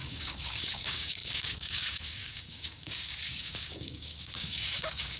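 Chrysanthemum leaves rustling, with irregular small crackles and snaps as a hand pulls weeds and strips off lower leaves in a potted plant.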